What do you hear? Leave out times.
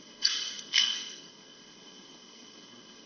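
Computer mouse clicks.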